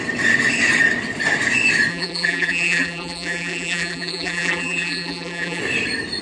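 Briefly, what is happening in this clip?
Norfolk Southern freight train rolling slowly through a yard as it slows to stop, its wheels squealing in repeated high-pitched bursts.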